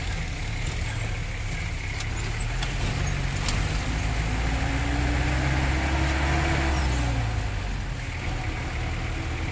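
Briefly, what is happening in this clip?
Inside a matatu minibus moving through city traffic: steady low engine and road rumble.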